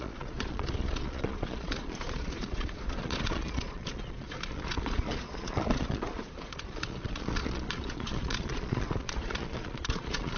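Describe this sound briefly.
Mountain bike riding fast down a rough dirt trail: tyres rumbling over the ground with a constant clatter of the chain and frame, and many small knocks from roots and bumps.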